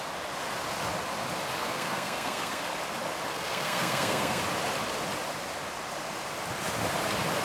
Plaża dla psów w Brzeźnie, Przemysłowa, Gdańsk, Polska - Sea Waves On a Rocky Shore
This recording was made with a Sony PCM-D100 handheld placed on a Rycote suspension. On top of a standard Sony windshield, I have placed Rycote BBG Windjammer. It was a fairly windy afternoon.